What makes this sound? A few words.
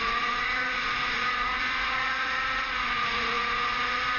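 snowmobile engine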